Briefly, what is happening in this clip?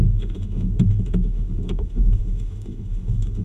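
Small waves lapping and slapping against the hull of a drifting boat over a steady low rumble, with a few sharp knocks.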